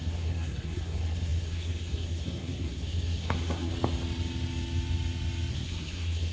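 Small electric motor and propeller of a ZOHD Drift RC foam glider humming steadily in flight overhead, over a steady low rumble. Three faint clicks come about three and a half seconds in.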